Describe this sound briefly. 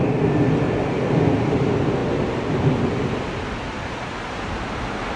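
Heavy rain.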